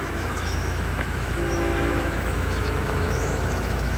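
Distant approaching diesel freight train: a steady low rumble that grows slightly louder, with faint horn tones held for a moment or two around the middle.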